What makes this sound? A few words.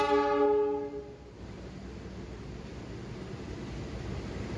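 locomotive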